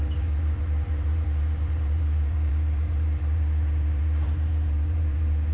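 A loud, steady low hum runs throughout, with a few faint light clicks as a small plastic wire connector is handled.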